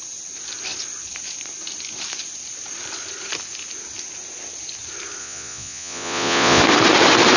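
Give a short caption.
Insects trilling steadily in rainforest undergrowth, with footsteps and light rustles on dry leaf litter.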